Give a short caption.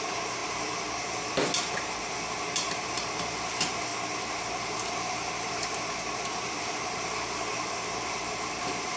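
Slotted plastic skimmer scooping chicken cubes out of a stainless steel Instant Pot inner pot and into a plastic container: scattered light clicks and taps, about eight in all.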